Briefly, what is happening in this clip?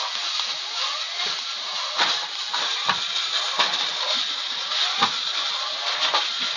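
Small electric motors of a toy RC car and a battery-powered toy train whirring steadily in a high whine, with several sharp knocks and clacks as the RC car bumps into the plastic train and track.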